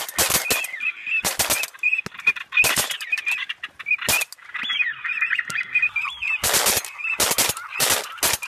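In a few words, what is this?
shotgun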